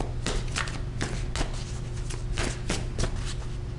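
A tarot deck being shuffled by hand: a run of about eight sharp card snaps at irregular intervals, with a soft rustle of cards between them, dying away near the end.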